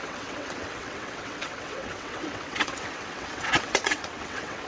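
Steady hiss of heavy rain, with a few sharp knocks and scrapes of a shovel and a digging bar striking into wet, muddy soil, the loudest cluster a little under four seconds in.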